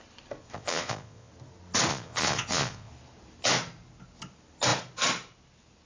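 Sharp metallic clicks and knocks, about eight at irregular intervals, some ringing briefly, from a hand tool working on a 1942 Harley-Davidson WLA transmission case.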